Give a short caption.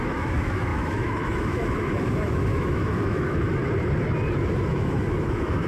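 A formation of Canadair CT-114 Tutor jet trainers flying past, their turbojet engines making a steady, continuous jet noise.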